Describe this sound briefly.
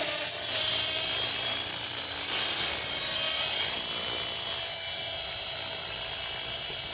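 KDS 450 electric RC helicopter flying: a steady high-pitched whine of motor and gears with rotor noise.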